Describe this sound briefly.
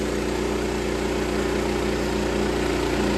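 Sawmill engine running steadily while boards are milled.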